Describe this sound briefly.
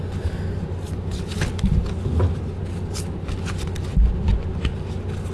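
A deck of oracle cards being shuffled by hand: a run of crisp card flicks and rustles, with a few dull thumps.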